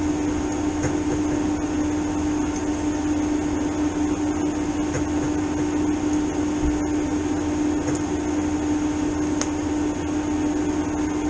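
TIG welding set running while welding thin sheet steel, giving a steady hum over an even hiss that does not change when the arc goes out.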